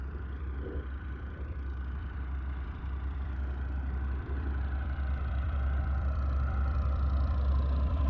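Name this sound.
tractor engine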